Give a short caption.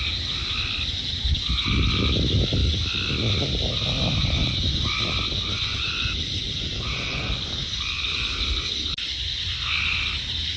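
Frogs calling at night.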